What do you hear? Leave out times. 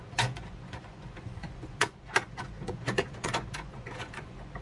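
Stiff clear plastic packaging handled and pried open by hand: irregular sharp clicks, taps and crinkles of the plastic, over a steady low hum.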